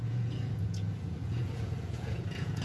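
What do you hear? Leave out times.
A steady low hum of background machinery or traffic, with a few faint short clicks.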